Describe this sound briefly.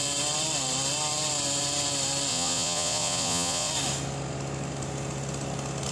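Chainsaw running up in a tree during limb removal, revved and cutting in several bursts.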